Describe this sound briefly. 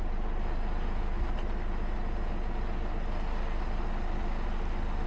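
Scania OmniCity single-deck bus under way, heard from inside the cabin: a steady engine hum with road noise.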